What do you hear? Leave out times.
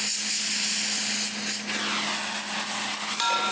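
Cutting torch hissing steadily as it cuts through a steel plate flange.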